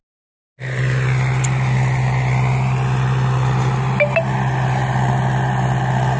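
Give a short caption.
Mahindra 575 DI tractor's four-cylinder diesel engine running steadily under load while pulling a rotavator through a field.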